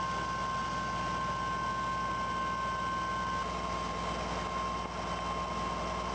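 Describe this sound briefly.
Fire engine's engine running steadily.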